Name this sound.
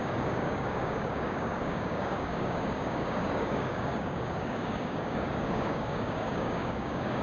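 river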